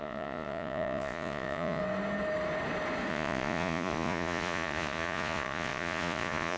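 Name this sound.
train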